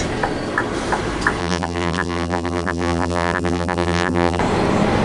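Truck cab's turn-signal indicator ticking evenly, about three ticks a second, over the diesel engine running. The ticking stops about four seconds in, and the engine note grows louder near the end.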